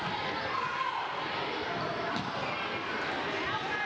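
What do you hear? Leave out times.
Live sound of a basketball game in a gym hall: the ball bouncing and sneakers on the hardwood as players run the court, with players and spectators shouting.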